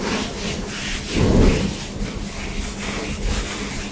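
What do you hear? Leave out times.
Fingertips rubbing and scratching a buzz-cut scalp close to the microphone in quick repeated strokes.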